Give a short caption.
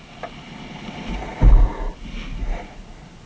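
Irregular knocks and scrapes on a deep-sea camera rig, heard through the underwater camera housing over a steady hiss, as sharks bump and brush against it on the seabed.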